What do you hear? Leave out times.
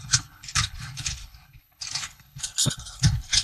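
Gloved hands handling and pulling apart soft caramel cubes, a steady stream of small crackles, rubbing and sticky tearing noises, with light taps and clicks of a knife and pieces on a glass plate.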